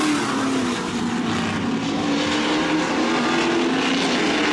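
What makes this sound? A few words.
race car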